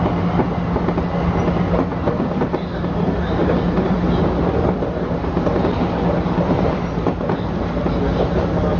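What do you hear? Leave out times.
Tobu electric commuter train running, heard from inside the front cab: a steady rumble of wheels on rail with a steady low hum, and occasional clicks as the wheels cross rail joints and points.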